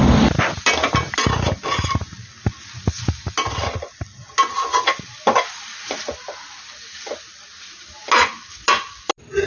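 A perforated metal spatula scraping and clinking against a metal pan as pork pieces with dry fermented bamboo shoots are stirred, dry-fried without oil. Light sizzling in the first couple of seconds fades, leaving faint, irregular scrapes and taps, with one louder scrape near the end.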